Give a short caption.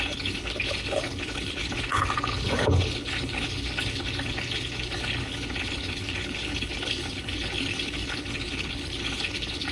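Food frying in a pan on the stove with a steady sizzle.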